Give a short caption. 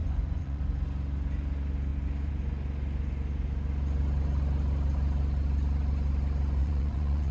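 London bus diesel engine idling with a steady low drone.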